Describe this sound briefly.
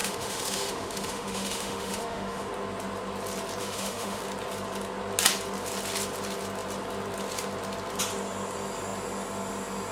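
Steady mechanical hum from the rolled-ice-cream machine's refrigerated cold plate. Over it come scattered light clicks and rustles of items being handled at the plate.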